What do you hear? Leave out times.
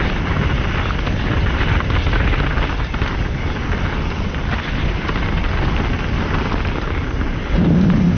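Wind rushing over an action-camera microphone as a Canyon Strive enduro mountain bike descends a rough, partly icy dirt trail, with knobby tyres rolling over the dirt and the bike knocking and rattling over bumps. A steady loud rush with scattered knocks throughout.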